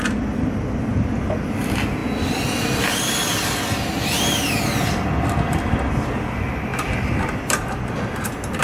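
Fasteners being worked off a metal panel with a 9 mm nut driver over a steady low rumble: two short squeaks, each rising then falling in pitch, about two and a half and four seconds in, then a few sharp clicks near the end.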